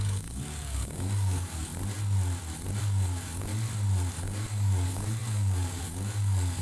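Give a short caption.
Honda Accord 2.3-litre four-cylinder engine blipped repeatedly from the driver's seat through a newly fitted 4-2-1 header and a muffler with no resonator.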